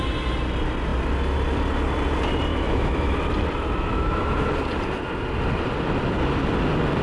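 Honda motorcycle riding steadily through city traffic, its engine running under a constant rush of wind and road noise on the camera's microphone.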